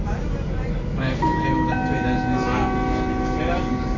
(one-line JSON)
{"title": "Delft, Nederland - In the Sprinter", "date": "2012-11-06 15:40:00", "description": "Inside the Sprinter train between Rotterdam, Delft and Den Haag.\n(Zoom H2 internal mics)", "latitude": "52.00", "longitude": "4.36", "altitude": "2", "timezone": "Europe/Amsterdam"}